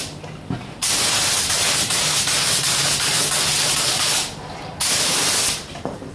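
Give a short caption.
Compressed-air spray gun hissing as paint is sprayed, in bursts that start and stop sharply as the trigger is pulled and let go: a run of short bursts.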